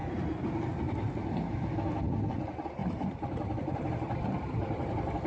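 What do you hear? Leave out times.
A motor scooter's small engine running as it rides up and passes close by.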